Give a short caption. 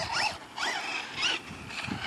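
Axial EXO RC buggy's electric motor and drivetrain whining in repeated throttle bursts.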